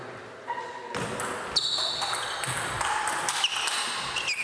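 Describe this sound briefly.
Table tennis rally: the plastic ball clicking off bats and the table in quick, uneven strikes, with voices in the background.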